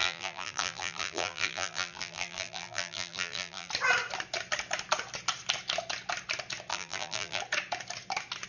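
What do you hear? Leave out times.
Eggs being beaten in a bowl.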